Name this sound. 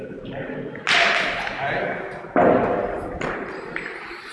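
pétanque boules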